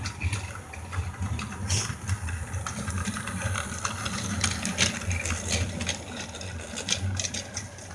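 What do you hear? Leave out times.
Battery-powered plastic toy train running on plastic track: a steady motor hum with wheels rattling and clicking over the track joints.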